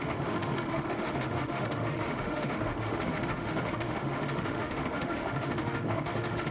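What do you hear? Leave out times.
Wooden roller coaster train climbing the lift hill, with the steady mechanical drone of the lift mechanism running unbroken throughout.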